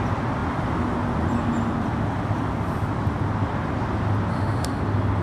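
Steady low background hum with a single faint click about four and a half seconds in, as the blower motor's armature comes free of its magnet housing.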